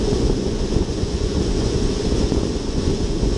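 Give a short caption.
Loud, steady wind rush buffeting the microphone, mixed with tyre and road noise from a car cruising at freeway speed, with a faint hum that comes and goes.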